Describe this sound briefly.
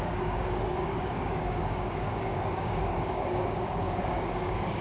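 Alstom Metropolis C830 metro train heard from inside the car as it runs through a tunnel: a steady, even rumble of wheels on rails with a few held tones over it.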